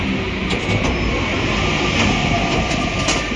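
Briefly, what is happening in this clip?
Rubber-tyred MP14 metro train running through a tunnel as a train on the other track rushes past alongside.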